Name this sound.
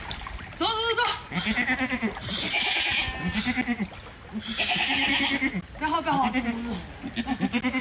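goat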